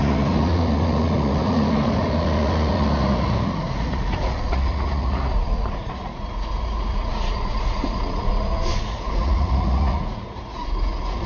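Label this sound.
garbage truck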